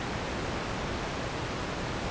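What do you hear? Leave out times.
Loud, steady static hiss, spread evenly from low to high pitch and unchanging throughout: recording noise with no speech or other sound in it.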